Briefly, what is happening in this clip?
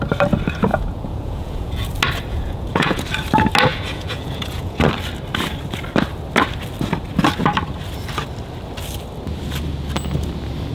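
Hammer blows on wooden pallet boards: scattered knocks of boards being laid out.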